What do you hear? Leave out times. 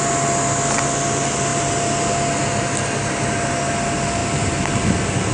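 A steady machine hum with a constant whine.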